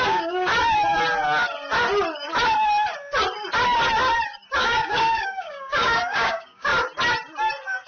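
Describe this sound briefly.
A Vizsla and a Weimaraner howling together in long, wavering, overlapping howls mixed with yips and barks.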